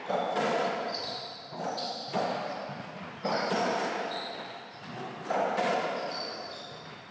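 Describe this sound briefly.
Softraquet rally.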